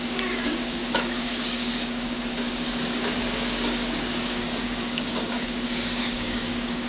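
Steady low hum and hiss, with a fork clicking once against the plate about a second in.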